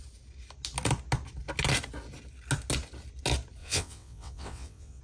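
A thin book page torn along the ridged edge of a tearing ruler, in a series of short rips between about a half and three and a half seconds in.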